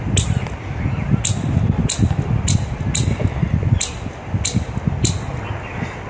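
A squirrel giving a series of sharp, high-pitched alarm chirps, eight short calls spaced about half a second to a second apart, at a dog below it.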